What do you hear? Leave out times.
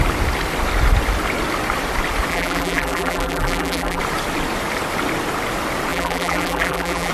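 Steady rush of flowing river water.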